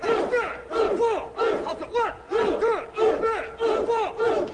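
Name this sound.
battle cries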